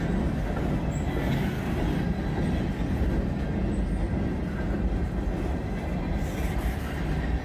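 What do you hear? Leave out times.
Freight cars rolling past close by: a steady rumble of steel wheels on the rails.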